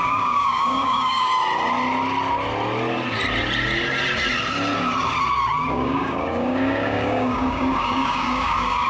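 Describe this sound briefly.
Car tyres screeching continuously, the pitch wavering up and down, as a car spins donuts in the intersection, with the engine revving underneath.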